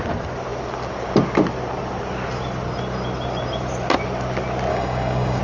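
Sharp wooden knocks from handling a beehive's box and frames: two in quick succession, then a sharper single one, over a low steady hum.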